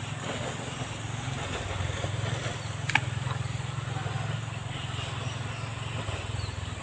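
Steady low outdoor background rumble, with one sharp click about three seconds in.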